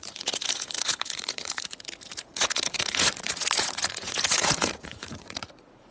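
A Panini Prizm basketball card pack's wrapper being crinkled and torn open by hand: a dense crackle that stops about a second before the end.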